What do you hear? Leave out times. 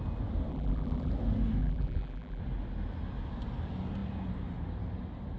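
Busy city street traffic.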